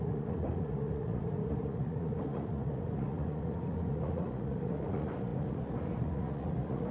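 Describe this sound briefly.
Nankai 2300 series electric train heard from inside the passenger car while running: a steady rumble of wheels on rail, with an electric motor whine climbing slowly in pitch as the train gathers speed.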